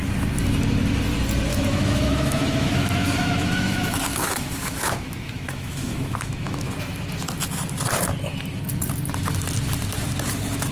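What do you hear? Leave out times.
Product packaging being handled and opened by hand: a cardboard box shifted and opened with scattered clicks and taps.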